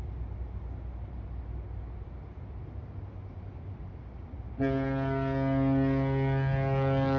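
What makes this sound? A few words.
ship horn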